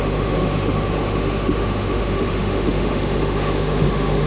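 Steady electrical hum and hiss of an old analog video recording, with a few faint knocks.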